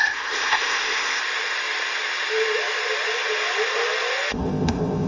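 Steady hiss with no low sounds in it, ending abruptly about four and a half seconds in.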